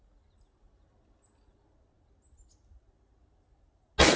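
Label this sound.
rifle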